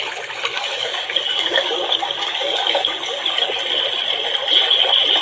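Running river water: a steady rushing hiss with a few small scattered clicks.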